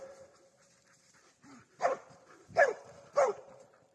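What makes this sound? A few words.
dog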